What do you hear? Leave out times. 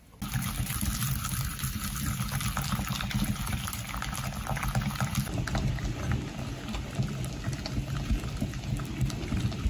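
A wire whisk stirring thick chocolate financier batter in a glass bowl: a wet, squelching stir full of small clicks.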